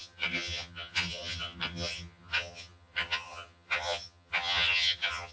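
Small hard plastic toy pieces being picked up, handled and set down on a wooden tabletop, making an irregular series of sharp clicks and light clatters, busiest about four and a half seconds in.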